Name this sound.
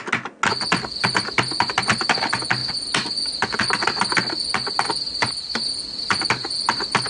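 keyboard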